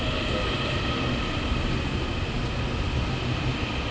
At the station platform, Train arrived
Yangmei District, Taoyuan City, Taiwan, 18 January, 13:40